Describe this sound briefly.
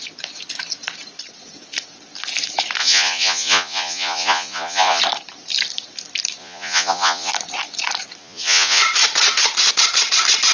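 A silicone spatula stirring and scraping butter, powdered sugar and flour in a glass bowl.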